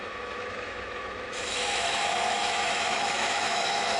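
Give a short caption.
A turning tool cutting a small wooden piece spinning on a lathe: a scraping, hissing cut in several passes with short pauses between them, the later passes shorter and quieter, over the lathe's faint running.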